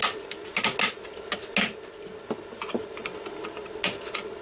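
Plastic cable drag chain links being pried open one after another: a run of sharp, irregularly spaced plastic clicks and snaps, the loudest about one and a half seconds in.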